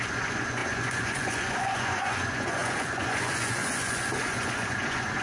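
Flour roasting in melted margarine and oil in a nonstick frying pan: a faint, steady sizzle, with light scrapes and taps of a wooden spatula stirring it. This is the slow toasting stage of flour halva over low heat.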